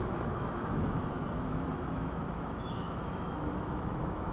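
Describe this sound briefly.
Steady engine and road noise from riding in a moving vehicle through city traffic, a constant low rumble with a faint engine hum.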